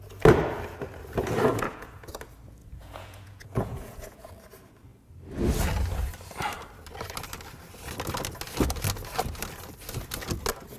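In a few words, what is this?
cordless drill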